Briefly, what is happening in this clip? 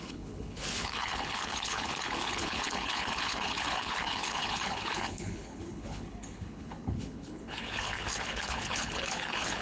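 Hand-cranked burr coffee grinder grinding beans at a fine setting.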